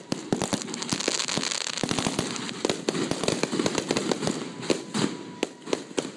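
Aerial fireworks bursting overhead: a dense crackle of many sharp pops in quick succession, with a louder bang about five seconds in.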